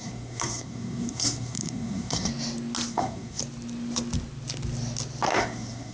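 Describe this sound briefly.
Fingers squishing and poking homemade slime, giving irregular sticky clicks and pops over a low steady hum.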